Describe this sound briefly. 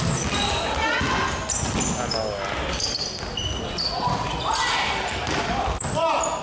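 A basketball bouncing and being dribbled on a hardwood court, in short sharp knocks throughout, with players' voices calling out, all echoing in a large sports hall.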